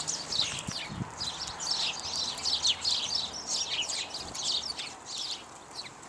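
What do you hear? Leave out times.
House sparrows chirping continuously, many short cheeps overlapping.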